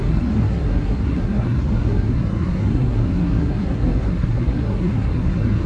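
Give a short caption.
Steady cabin noise of a jet airliner on approach: a constant low rumble of engine drone and rushing air, with faint, steady whines above it.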